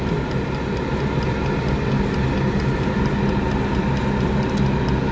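Black+Decker air fryer running: a steady fan whir with a low hum, and faint regular ticking from its mechanical timer.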